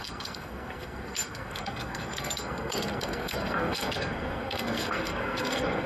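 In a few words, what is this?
timing chain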